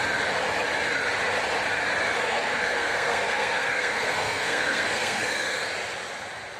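Passenger coaches of an electric-hauled express train rolling past at speed: a loud, steady rush of wheels on rail that begins to fade about five and a half seconds in as the last coach goes by.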